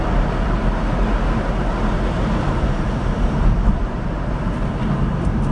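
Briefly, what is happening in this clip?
Steady road and engine noise of a car driving in traffic through a road tunnel, heard from inside the car.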